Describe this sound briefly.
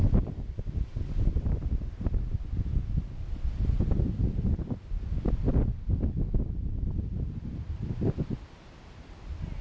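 Strong, gusty storm wind buffeting the microphone in uneven rumbling blasts.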